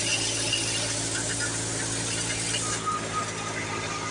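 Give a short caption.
Wheat thresher running steadily while threshing: a constant low mechanical hum with a dense hiss of grain and chaff being blown out.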